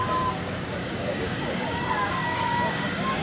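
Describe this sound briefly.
Steady drone of a light aircraft's engine, with a high, even whine.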